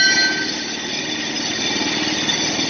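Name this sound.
jackhammer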